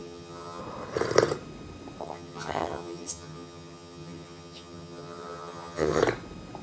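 Sipping and swallowing from a cup, close to the microphone: a few short wet mouth sounds, loudest about one and a half seconds in and again near the end.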